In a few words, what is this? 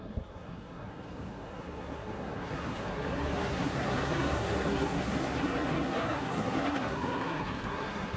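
vehicle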